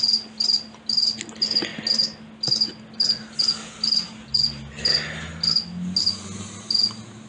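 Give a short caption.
A cricket chirping.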